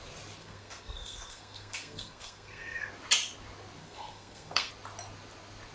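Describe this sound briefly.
Close-up eating sounds: chewing and lip-smacking on roast chicken and rice, with scattered sharp clicks of spoons and hands against ceramic bowls and a metal tray.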